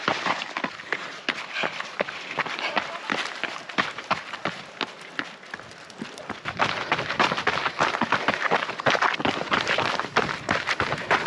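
Running footsteps on a rocky mountain trail: a quick series of sharp crunching steps on stone and grit, growing denser and louder about six and a half seconds in.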